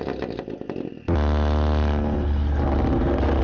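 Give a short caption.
Audi A4 B9 with an Armytrix turbo-back valvetronic exhaust, revved in a dozen or so quick blips, each falling back with loud pops and crackles from the exhaust.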